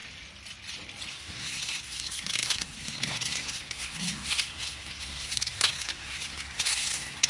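Rustling and crackling of leaves, twigs and dry plant material being brushed and handled close to the microphone, in irregular crackles that grow busier after about two seconds.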